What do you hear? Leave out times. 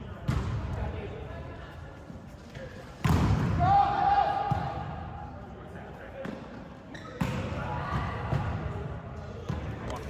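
Indoor volleyball play in a gymnasium: repeated sharp slaps of the ball being struck and hitting the hard floor, echoing in the hall.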